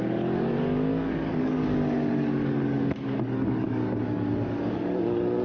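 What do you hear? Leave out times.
Yamaha MT-10's crossplane inline-four engine under way, its revs rising and falling again and again as the bike accelerates and shifts through the gears.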